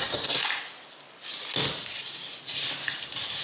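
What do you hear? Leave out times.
Origami paper being folded and creased by hand: irregular crisp rustles and crinkles.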